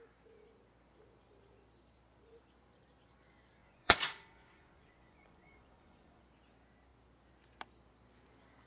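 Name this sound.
air rifle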